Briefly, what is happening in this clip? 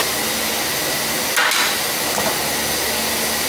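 Steady rushing kitchen background noise.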